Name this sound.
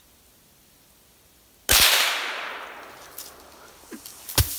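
gunshot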